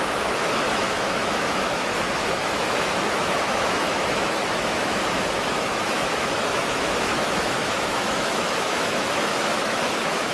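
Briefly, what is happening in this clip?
Heavy rain pouring onto a street and running off the road surface: a loud, steady, dense hiss with no letup.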